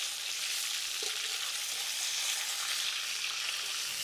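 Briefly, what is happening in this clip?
Whole marinated chicken frying in hot oil in an iron wok, a steady dense sizzle.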